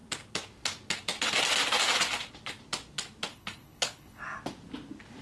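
Typing on a computer keyboard: separate keystroke clicks, with a fast flurry about one and a half seconds in, thinning out and stopping after about four and a half seconds.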